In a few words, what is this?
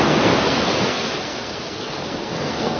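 sea waves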